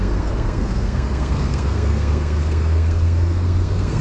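Road traffic: a steady rush of traffic noise with a low engine drone that builds over a couple of seconds and then fades, as a vehicle passes close by.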